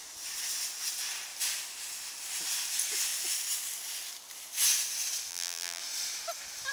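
Dry fallen leaves in a leaf pile rustling and crunching under a German shepherd's feet, with a sharper crunch about one and a half seconds in and a louder one about four and a half seconds in. A few brief faint squeaks come near the end.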